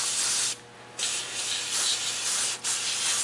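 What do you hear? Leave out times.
Aerosol can of carburetor cleaner spraying onto a carburetor float bowl and its small parts: a steady hiss in two long bursts.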